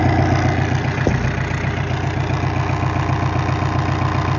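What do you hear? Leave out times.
Mitsubishi MT23 compact tractor's four-cylinder diesel engine idling steadily.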